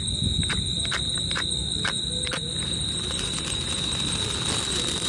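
A safety match is struck on its matchbox to light a small hand-held sparkler, which then burns with a fizzing hiss of sparks that grows louder toward the end. Before it catches there is a run of evenly spaced sharp clicks, about two a second, which stops about two seconds in. A steady high-pitched tone runs underneath throughout.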